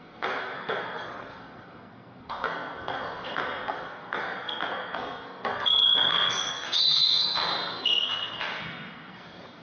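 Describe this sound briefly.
A table tennis ball being struck by paddles and bouncing on the table in several short rallies: quick runs of sharp pings and clicks, broken by pauses between points.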